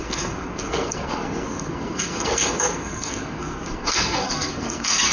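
Raw jackfruit being sliced by drawing it against a fixed upright blade on a wooden base (bonti). There are a few short, irregular cutting and scraping strokes, a sharper one about four seconds in, and a longer slicing stroke a second later.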